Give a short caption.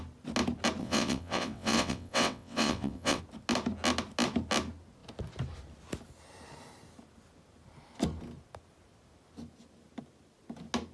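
Atomic Backland Carbon touring boot's cuff being rocked by hand, its loose cuff pivot and walk-lockout pin clicking and knocking in quick irregular runs. The clicks are the free play of a worn "Frictionless Pivot" bushing.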